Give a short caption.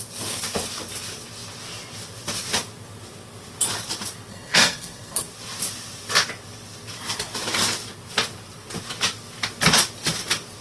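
Cloth rustling and flapping as a dark garment is handled and shaken out.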